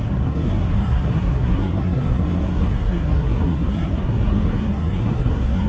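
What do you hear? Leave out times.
Steady road and tyre noise inside a car driving at speed, with some wind noise and no separate events.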